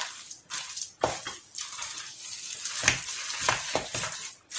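A bare hand mixing a moist chicken-liver and rice filling in a glass bowl: irregular squishing and swishing with short clicks.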